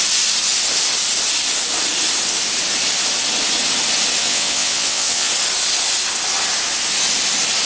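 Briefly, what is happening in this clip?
A high-pressure steam cleaner's wand jetting steam in a loud, steady hiss.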